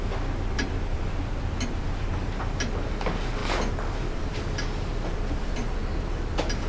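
A clock ticking slowly and evenly, about once a second, over a low steady room hum.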